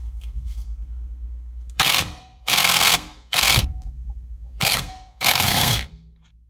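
Impact wrench hammering in five short bursts, starting about one and a half seconds in, on a steering wheel's centre retaining nut to loosen it.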